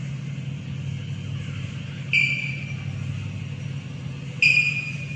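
Chalk squeaking on a blackboard while a word is written: two short high-pitched squeals, about two seconds apart, over a steady low hum.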